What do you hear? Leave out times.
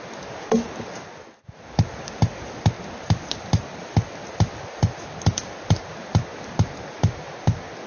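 A hand blade chopping wood.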